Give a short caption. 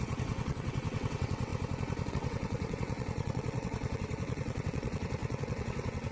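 Single-cylinder diesel engine of a two-wheel power tiller running steadily under load, with a fast, even chugging rhythm as it drags a leveling board through paddy mud.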